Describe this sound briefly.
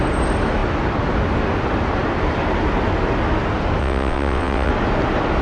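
Steady city street noise, mostly road traffic running past.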